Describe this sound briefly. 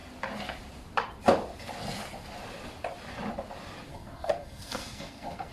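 A string mop being worked over a tiled floor: irregular knocks and short scrapes as the mop and its handle bump and drag.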